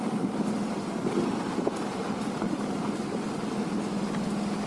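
Motorcycle engine running steadily under a steady rushing noise.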